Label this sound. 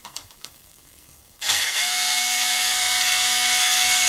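cordless drill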